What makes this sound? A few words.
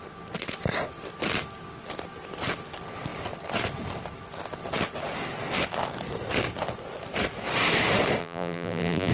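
crunching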